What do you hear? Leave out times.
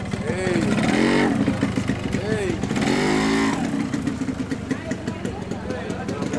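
A small motorcycle engine running steadily close by, under several people's voices talking at once.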